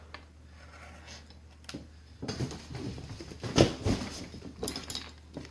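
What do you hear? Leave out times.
Handling noise on a work table: rustling, light clicks and a clatter as wire leads, plastic solenoid connectors and a pair of pliers are moved about.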